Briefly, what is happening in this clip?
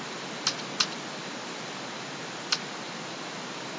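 A few isolated computer keyboard keystrokes, about six sharp clicks at irregular spacing, over a steady hiss.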